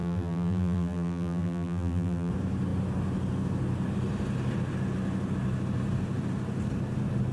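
Diesel engine of a Kubota DC70 combine harvester running steadily close by, a loud, even low hum.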